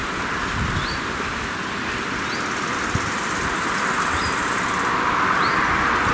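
A bird gives a short rising chirp again and again, about every second and a half, over a steady outdoor hiss that slowly grows louder toward the end.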